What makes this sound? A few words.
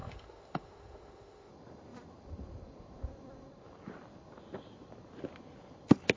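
gunshot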